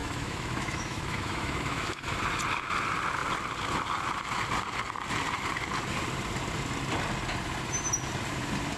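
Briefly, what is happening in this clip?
Kobelco crawler excavator's diesel engine running under load as it digs, its pitch rising and falling with the work, mixed with passing street traffic and motorcycles.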